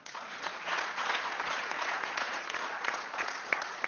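Audience applauding: many hands clapping in a dense patter that builds over the first second.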